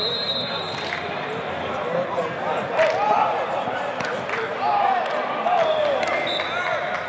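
Echoing hubbub of many voices calling and shouting across a large indoor sports hall, with a few sharp thuds.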